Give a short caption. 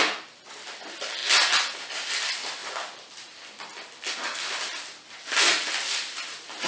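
Plastic packing wrap crinkling and rustling in irregular bursts as it is cut open with a knife and pulled apart by hand.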